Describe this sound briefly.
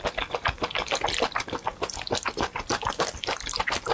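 Close-up eating sounds: wet chewing and mouth clicks while eating saucy wontons and noodles.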